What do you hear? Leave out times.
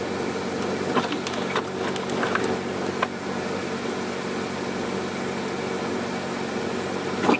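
Road and wind noise from driving a snow-covered highway in a blizzard.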